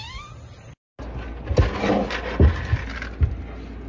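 A long-haired white cat meowing: one short call that dips and then rises in pitch, lasting under a second. After an abrupt cut it is followed by three dull thumps about a second apart.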